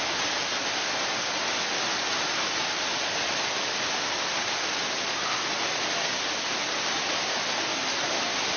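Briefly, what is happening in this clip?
Steady rushing of falling water from an artificial waterfall, with faint voices underneath.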